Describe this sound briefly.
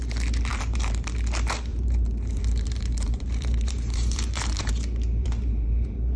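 Foil wrapper of a Topps baseball card pack being torn open and crinkled.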